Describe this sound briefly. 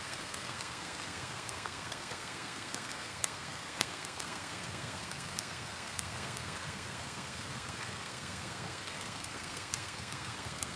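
Steady rain on a surface, laid together with a wood fire burning in a fireplace; a dozen or so sharp crackles and pops from the burning logs stand out at irregular intervals.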